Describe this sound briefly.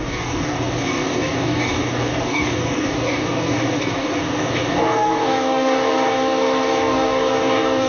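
EMD GP38 diesel locomotive pulling a heavy freight train, its engine running steadily under load over rumbling wheels on the rails.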